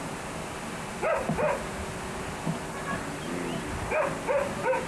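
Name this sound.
dog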